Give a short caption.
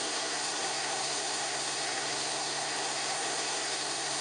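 Two-stroke chainsaw held at full throttle while cutting limbs off a horse chestnut tree.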